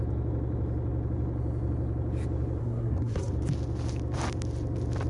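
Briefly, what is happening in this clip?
Car engine running, heard from inside the cabin, with a steady low hum.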